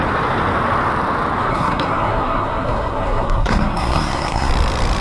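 Steady hiss of street traffic, broken about three and a half seconds in by one sharp knock with a brief ring from the trials bike's hop at the brick wall.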